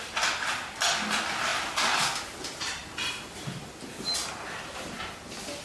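Irregular rustling and shuffling noises, with one sharp click about half a second in.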